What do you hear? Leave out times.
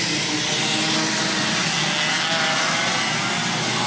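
A pack of 125cc two-stroke racing kart engines running at speed, several engines overlapping with their pitches rising and falling as the karts brake and accelerate through the corners.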